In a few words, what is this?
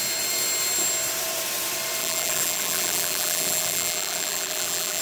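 vacuum cleaner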